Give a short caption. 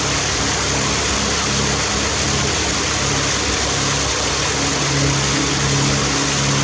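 Small waterfall cascading over rocks into a pool: a steady, even rush of falling water.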